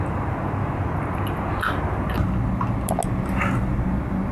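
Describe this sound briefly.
Kitchen knife tapping quickly on a plastic cutting board as garlic is chopped.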